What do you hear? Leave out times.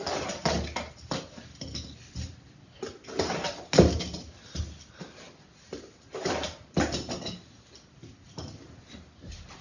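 Fingerboard clacking and rolling on homemade cardboard ramps over a felt table, with irregular small taps and knocks and a few sharper, louder clacks.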